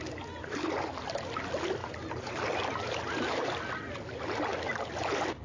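Shallow sea water lapping and splashing close to the microphone: a steady wash with many small splashes. Near the end it changes abruptly to a quieter, duller wash.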